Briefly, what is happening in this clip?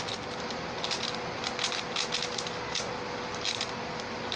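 Stickerless Xin Lexin 3x3 speedcube being turned fast during a speedsolve: its plastic layers clicking in rapid clusters with short pauses between.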